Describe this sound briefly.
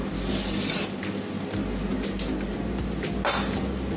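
A chef's knife knocking on a bamboo cutting board as a lemon is cut into wedges, and the wedges dropped into a stainless steel saucepan.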